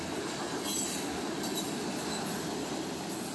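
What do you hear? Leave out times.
Norfolk Southern freight train rolling past at track side: a steady, loud rumble of steel wheels on rail.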